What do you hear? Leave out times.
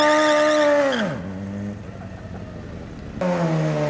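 Sport motorcycle doing a burnout, its engine held at high revs while the rear tyre spins on the tarmac.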